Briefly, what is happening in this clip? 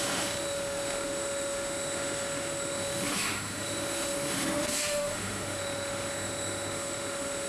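Vacuum cleaner running, a steady motor whine over a rush of air.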